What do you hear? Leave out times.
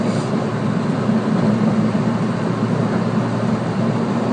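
Cabin noise of a 485-series electric multiple unit running along the line: a steady low rumble from the wheels and running gear, heard from inside the passenger car.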